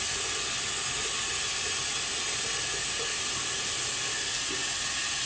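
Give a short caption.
A faucet runs steadily into a sink while hands are washed under the stream.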